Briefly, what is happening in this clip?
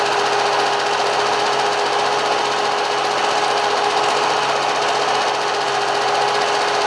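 Film projector running: a steady mechanical whirring with a constant hum that holds unchanged across the film's cuts.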